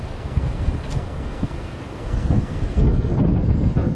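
Wind buffeting the camera microphone: a loud, uneven low rumble that eases a little about halfway through and swells again near the end.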